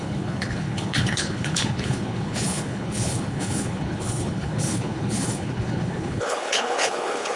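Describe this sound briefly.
Aerosol spray-paint can spraying primer in a quick series of short hissing bursts, about six in a row, with a few sharp clicks around them and more scattered clicks later.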